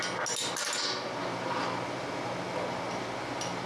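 Stainless steel valve and tri-clamp fittings clinking and clanking against the bottom of a stainless conical fermenter as they are fitted by hand: several sharp metal clinks in the first second, a quieter stretch, then a few more clinks near the end.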